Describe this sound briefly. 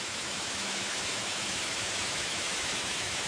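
A waterfall's white water pouring over rocks in a steep gill.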